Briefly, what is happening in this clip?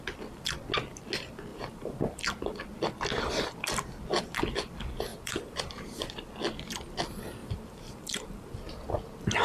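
A man chewing a mouthful of rice and pork adobo eaten by hand.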